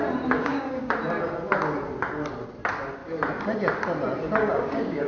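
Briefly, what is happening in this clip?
Table tennis rally.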